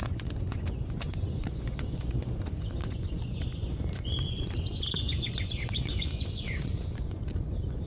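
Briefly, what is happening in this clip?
Campfire crackling with scattered sharp pops over a steady low rumble.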